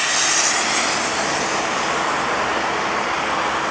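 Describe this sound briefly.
Cars and vans of a race convoy passing close by on a road, a steady rush of engine and tyre noise with low engine rumble.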